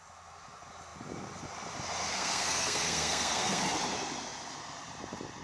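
Class 158 diesel multiple unit passing at speed: the rush of the train and its wheels on the rails builds up, is loudest for a couple of seconds as it goes by, then fades as it draws away.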